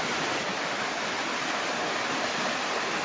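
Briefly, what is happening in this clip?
Small waterfalls, three thin streams pouring off an earth bank and splashing into a pool: a steady rush of falling water that grows louder as it is approached.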